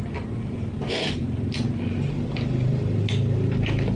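Mouth sounds of eating spicy garlic-butter sea snails: a short, sharp breath about a second in and a few small clicks, over a low steady hum.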